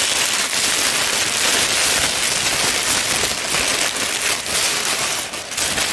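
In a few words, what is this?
tissue paper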